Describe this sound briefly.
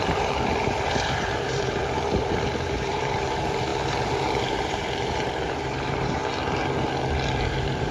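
A light helicopter hovering.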